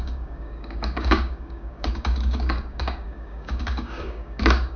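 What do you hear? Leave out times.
Computer keyboard being typed on: irregular runs of key clicks with short pauses between them, over a steady low hum.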